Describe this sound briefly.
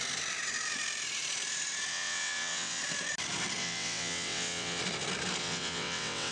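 Small battery-powered electric motor and plastic gears of a Trackmaster toy tram whirring steadily as it runs along the track, with a high whine that wavers slightly in pitch.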